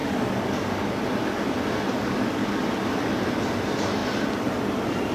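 Steady background room noise: an even low rumble with no distinct events.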